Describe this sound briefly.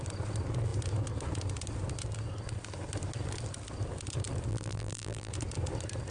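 Open wood fire crackling, with frequent irregular sharp pops and snaps over a steady low rumble.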